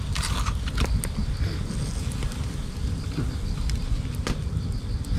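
Wood campfire crackling, with scattered sharp pops from the burning logs, over a faint steady chirring of insects.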